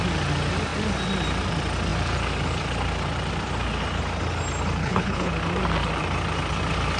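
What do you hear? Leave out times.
Vehicle engine idling with a steady low rumble, heard from inside the vehicle, with indistinct voices in the background.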